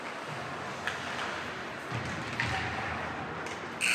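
Gym game noise: crowd chatter with a few short squeaks and soft thuds. About four seconds in, a loud steady scoreboard buzzer cuts in, the horn marking the end of the period.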